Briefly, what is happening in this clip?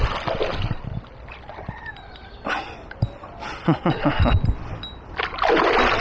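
A hooked pike splashing at the surface in repeated bursts as it is played in against the bank, with wind buffeting the microphone.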